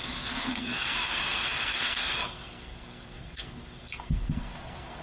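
Drag on a vape with a rebuildable dripping atomizer: a faint hiss of air drawn through the dripper for about two seconds, then a few faint clicks and soft low thumps.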